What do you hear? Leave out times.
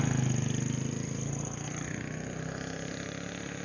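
Road vehicle driving along a road.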